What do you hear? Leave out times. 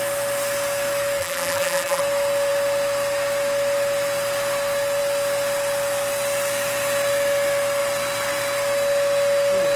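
Turbine paint sprayer running steadily, a constant motor whine with air and spray hiss, as Plasti Dip is sprayed onto a car hood.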